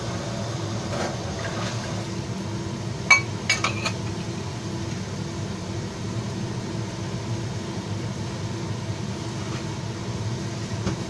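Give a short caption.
Pork and celery stir-fry cooking in a wok over a gas burner, under a steady hum.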